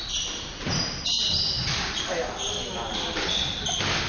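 Squash court shoes squeaking on a sprung wooden floor as players move, with footfall thuds and a couple of sharper knocks about a second in.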